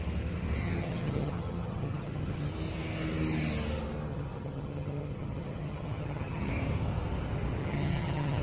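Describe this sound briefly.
Road traffic on a multi-lane street: cars, pickup trucks and motorbikes going by, each one swelling and fading over a steady traffic hum.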